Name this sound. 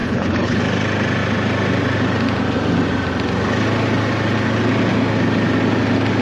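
snowmobile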